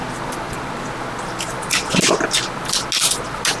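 Trading cards being handled and flipped onto a stack: a run of short, sharp card snaps and clicks starting about halfway through.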